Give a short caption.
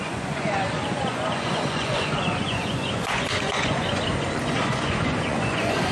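Birds chirping repeatedly over a steady outdoor background.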